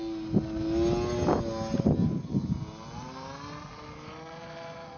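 Twin brushless motors (Grayson Hobby 2212, 1400 kV, on 8x3.8 APC propellers) of a Skywalker RC plane whining in flight. The whine is loudest during the first half; about three seconds in its pitch slides and it fades.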